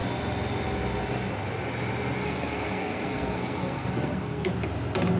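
Steady low hum, with a few sharp clicks and a rattle near the end as the fan's wire guard is handled.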